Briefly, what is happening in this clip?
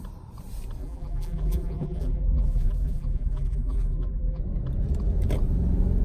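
Road noise inside a moving car.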